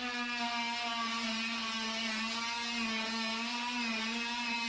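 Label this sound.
power tool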